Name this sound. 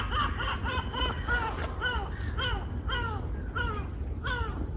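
kitten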